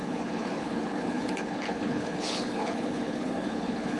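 A steady machine hum with constant low tones, broken by a few faint ticks and a short hiss about two and a half seconds in.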